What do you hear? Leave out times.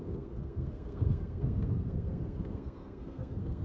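Wind buffeting the microphone and choppy sea water washing around a boat under way, over a steady low drone from the boat's motor.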